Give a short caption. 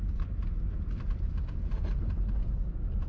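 Vehicle driving over a snow-covered road, heard from inside the cab: a steady low rumble of engine and tyres.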